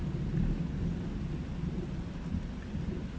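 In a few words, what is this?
thunder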